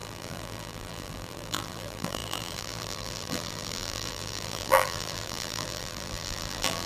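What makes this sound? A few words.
grilling steak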